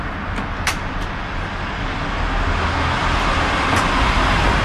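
Road traffic noise from a motor vehicle passing close by, a steady rumble and hiss that grows louder toward the end, with one sharp click about a second in.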